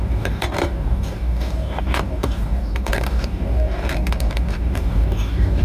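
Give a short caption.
Plastic compartment lunch box being closed, its snap-lock lid clips clicking shut in a series of sharp clicks.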